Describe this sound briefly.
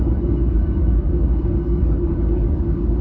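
Boeing 737-800 cabin noise: the CFM56 engines give a loud, steady low rumble with several steady whining tones above it.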